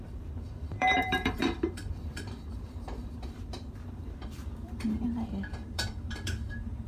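Cookware clattering: two or three loud clinks with a metallic ring about half a second in, then lighter scattered clicks of pots, lids and utensils.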